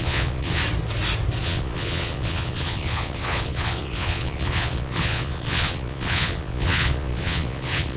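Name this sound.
wiping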